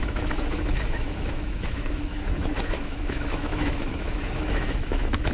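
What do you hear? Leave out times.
Nukeproof Scout 275 hardtail mountain bike riding fast down a loose dirt trail: a steady rumble and rattle from tyres, chain and frame, with deep wind buffeting and a steady hum underneath.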